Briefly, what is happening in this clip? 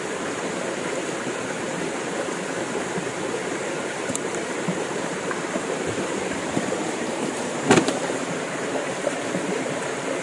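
Steady rushing of a flowing creek.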